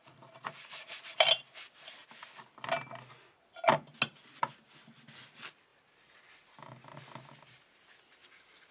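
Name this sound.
paper towel wiping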